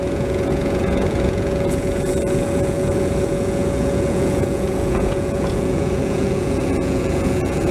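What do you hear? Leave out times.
Bobcat 337 mini excavator's diesel engine running steadily while the boom works, heard from the operator's cab, with a steady whine over it and a few faint knocks.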